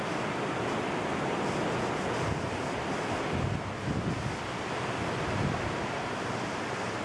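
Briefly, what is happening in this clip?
Small surf breaking and washing up a sandy beach, a continuous steady wash of waves.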